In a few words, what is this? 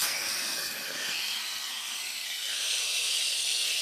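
balloon inflation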